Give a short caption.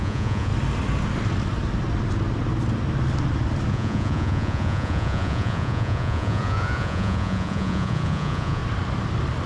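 Street traffic: motorbikes and cars passing, a steady low rumble.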